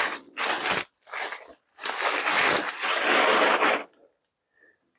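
Tissue paper packing crinkling and rustling as it is pulled off a plastic cup by hand. It comes in three bursts, the last about two seconds long, and stops about four seconds in.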